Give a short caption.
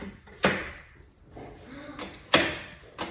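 A string of irregular sharp knocks and clacks, about nine in all.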